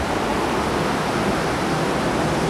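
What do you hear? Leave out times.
Steady rush of wind and sea surf.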